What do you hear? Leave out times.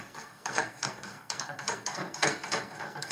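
Acme nuts being spun by hand down the Acme threaded screws of a Moxon vise, making a rapid, uneven run of clicks as they run along the thread.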